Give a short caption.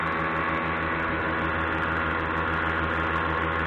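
Paramotor engine and propeller running steadily in flight, a loud, even drone.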